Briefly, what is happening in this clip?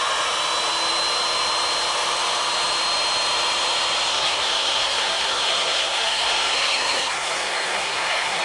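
Router spindle on a CNC machine running at high speed.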